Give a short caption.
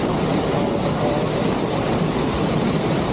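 Passenger motor ship under way: a steady engine drone with the rush of water along the hull.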